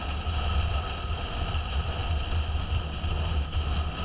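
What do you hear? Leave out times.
Motorcycle cruising at steady road speed: a steady low rumble of wind and road noise, with the engine running underneath.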